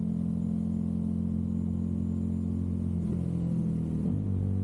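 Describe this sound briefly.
Aprilia RS660 parallel-twin engine breathing through a Mivv Delta Race aftermarket exhaust, heard from on the bike while riding at moderate, fairly steady revs.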